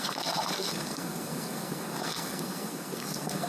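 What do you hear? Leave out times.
A hooked smallmouth bass splashing at the surface as it is played in and swung up out of the water.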